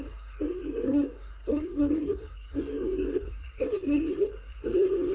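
Stock dove cooing over and over, a low phrase about once a second, each lasting about half a second.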